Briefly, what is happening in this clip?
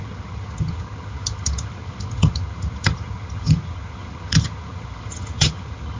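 Plastic building bricks clicking as they are pressed together and handled.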